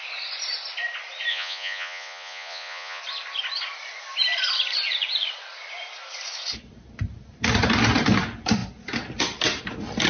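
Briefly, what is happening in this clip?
Small birds chirping and twittering outdoors, many short high calls overlapping.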